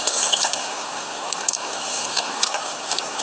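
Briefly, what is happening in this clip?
European greenfinch cracking sunflower seeds and pecking at husks on a feeder tray: faint, irregular sharp clicks and ticks, sometimes several close together, over a steady hiss.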